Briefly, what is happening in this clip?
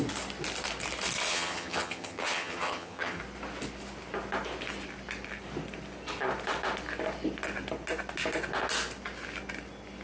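Plastic and cardboard packaging crinkling and rustling as it is opened by hand.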